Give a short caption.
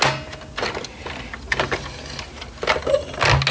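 Hard plastic Wen Sheng bump-and-go toy car being handled: scattered clicks, taps and short rattles as its body and door are worked by hand.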